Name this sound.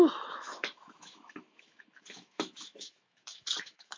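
handling noise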